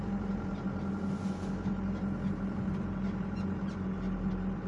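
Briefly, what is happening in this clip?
Mecalac machine's diesel engine running at a steady speed, heard inside its cab, with a few faint rattles and clicks.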